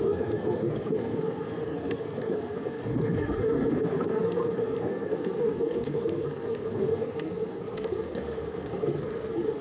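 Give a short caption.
Underwater noise picked up by a diving camera.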